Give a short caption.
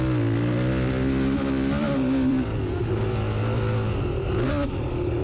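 Honda CRF450R motocross bike's single-cylinder four-stroke engine running hard on the track. The revs climb and drop over and over as the throttle is worked.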